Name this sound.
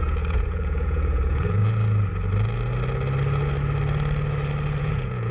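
ATV engine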